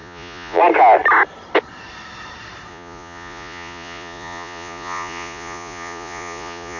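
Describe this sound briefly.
Amtrak Acela trainset sounds a short horn blast.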